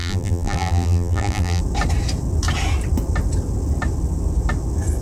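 Drinking the last ramen broth straight from a paper cup: scattered small clicks of swallowing and lips, with a short slurp a little past halfway, over a steady low hum.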